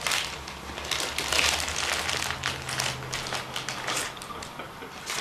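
Plastic candy bag crinkling and crackling in irregular bursts as someone rummages in it, struggling to get jellybeans out.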